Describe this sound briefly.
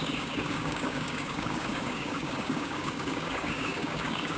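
Small waterfall splashing into a rocky stream: a steady rush of water, with a few faint short chirps now and then.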